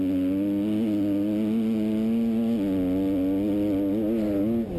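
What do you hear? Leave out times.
KTM MX2 motocross bike's engine racing, heard close up from the rider's helmet: revving hard and shifting, its pitch climbing and dropping as the throttle opens and closes, with brief dips a few times.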